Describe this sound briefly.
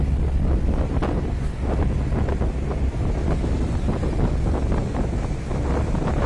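Ro-ro car ferry's engine running with a steady low rumble, mixed with wind buffeting the microphone and passengers' voices in the background.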